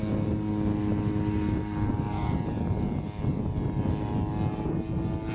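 Propeller motor of a radio-controlled model Cessna climbing out after takeoff: the pitch rises as it is throttled up at the start, holds a steady drone while the plane climbs, then drops near the end as the throttle is eased back.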